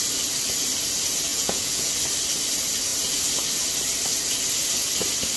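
Kitchen faucet running a steady stream of water into a stainless steel sink, an even hiss, with a few faint light ticks.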